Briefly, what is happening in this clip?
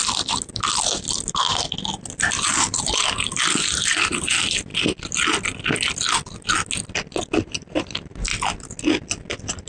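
Close-miked biting and chewing of crispy battered fried chicken, with dense crackling crunches.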